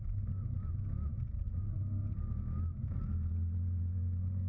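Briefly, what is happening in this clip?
CF Moto Gladiator X8 ATV's V-twin engine running hard as the quad is ridden, a steady low drone whose pitch rises and falls a little with the throttle.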